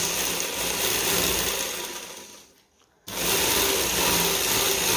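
Electric sewing machine running at speed with an unthreaded needle, stitching through lace to gather it into a curve. It winds down and stops about two and a half seconds in, then starts again suddenly about half a second later.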